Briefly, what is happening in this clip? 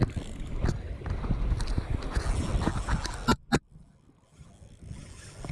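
Wind buffeting the microphone over the sloshing of shallow surf around a wading angler.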